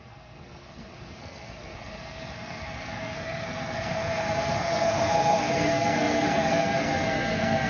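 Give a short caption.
Electric freight train passing close by.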